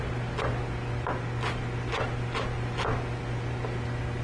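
A kitchen knife chopping leeks on a plastic cutting board: sharp knocks of the blade hitting the board about twice a second, which stop about three seconds in.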